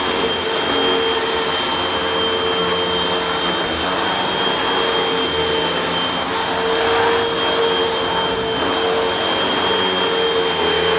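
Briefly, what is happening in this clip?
Red bagless vacuum cleaner running steadily while its floor head is pushed over carpet. It makes a constant motor hum with a thin high whine above it.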